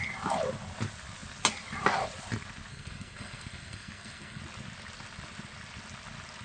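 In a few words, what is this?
frying pan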